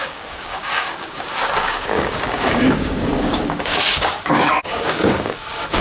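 Insects singing in a steady, high-pitched continuous whine, with scattered close rustles and knocks throughout.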